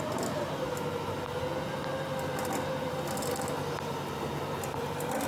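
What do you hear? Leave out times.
Trailer winch whining steadily as it drags the fire truck up the loading ramps, its pitch wavering slightly under the load, with scattered sharp ticks.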